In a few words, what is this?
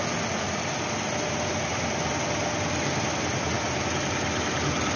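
embroidery machine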